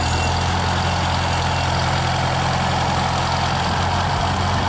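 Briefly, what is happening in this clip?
Farmall M tractor's four-cylinder gasoline engine running steadily at a low, even pitch.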